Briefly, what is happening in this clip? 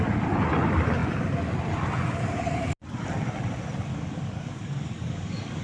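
Roadside traffic noise with vehicle horns tooting now and then.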